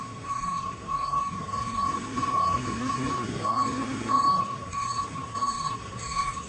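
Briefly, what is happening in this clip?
Flatbed tow truck engine running.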